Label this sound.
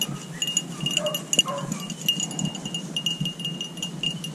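bell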